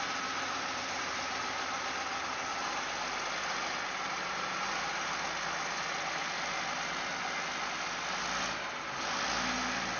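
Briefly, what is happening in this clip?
Diesel engine of a rail maintenance draisine running steadily as the vehicle moves slowly along the track.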